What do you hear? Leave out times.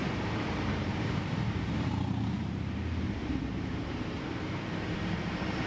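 Loud, steady urban street noise: a mechanical rumble with a constant low hum.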